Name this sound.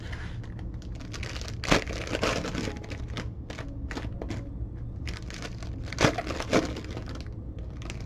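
card pack wrapper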